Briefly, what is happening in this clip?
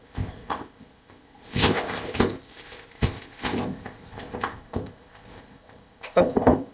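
Excited Bull Terrier making short, irregular dog noises, with quiet gaps between them.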